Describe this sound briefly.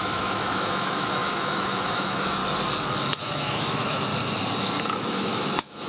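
A steady loud machine noise.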